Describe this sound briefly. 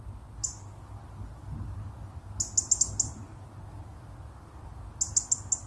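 A robin calling.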